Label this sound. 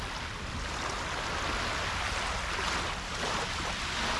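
ocean waves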